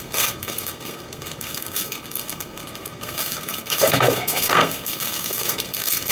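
Plastic wrapping crinkling as a nozzle for a portable oral irrigator is unwrapped: scattered light crackles, with a louder burst of crinkling about four seconds in.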